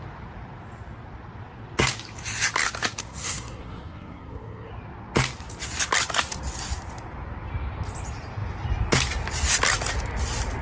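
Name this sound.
BB gun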